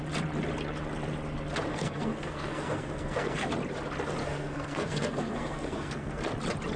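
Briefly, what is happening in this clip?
Small boat rocking on the wake of a passing trawler, water slapping and knocking against the hull, over a steady low engine hum.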